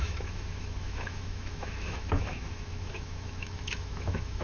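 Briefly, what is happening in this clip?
Close-up chewing and biting of reheated pizza with a crisp, well-done crust, with scattered crunchy clicks and wet mouth sounds.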